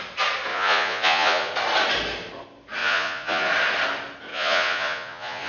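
Hand trowels scraping across a freshly coated wall while a burnt-cement finish is worked on. The strokes are repeated rasping swishes, coming a little faster than one a second.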